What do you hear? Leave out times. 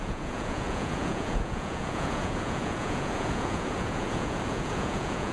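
Whitewater rapids of the James River rushing steadily, with wind buffeting the microphone at times.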